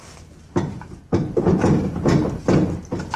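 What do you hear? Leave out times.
Metal knocking and scraping in several bursts as a Johnson outboard's power trim and tilt unit is worked out from between the stern brackets.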